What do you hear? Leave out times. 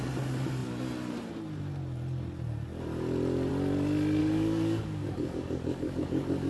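Kuba CG single-cylinder four-stroke motorcycle engine running under way.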